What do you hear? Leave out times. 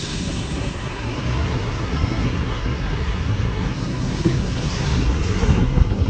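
Small boat under way.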